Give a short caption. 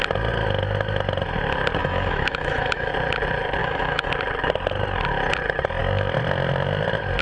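Beta 300 RR two-stroke enduro motorcycle engine running hard under constantly changing throttle, revving up and down, with frequent knocks and rattles as the bike goes over the bumps.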